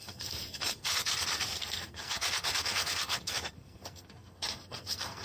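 Coffee beans clattering: runs of rapid sharp clicks, the longest and loudest near the middle, with short pauses between them.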